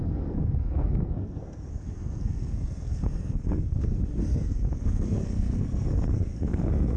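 Heavy wind buffeting on a helmet-mounted microphone while riding a motorcycle on a gravel road, with the bike's engine and tyre noise underneath and scattered small knocks. The rush eases briefly about one and a half seconds in.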